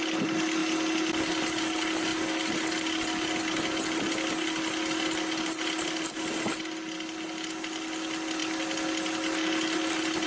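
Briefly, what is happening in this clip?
Wood lathe running with a steady motor hum while a gouge cuts a spinning epoxy-resin and bamboo-root blank, a continuous hissing scrape of the cut.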